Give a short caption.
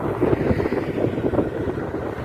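Wind buffeting the microphone while riding along, over a low rumble of road traffic.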